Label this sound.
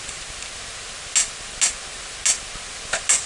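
clicks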